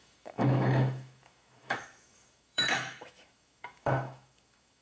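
Four separate knocks and clinks of glassware being handled on a tabletop as a glass water pitcher is picked up to pour.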